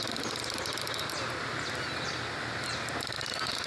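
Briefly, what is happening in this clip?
Outdoor animal chorus of many short, repeated rising chirping calls.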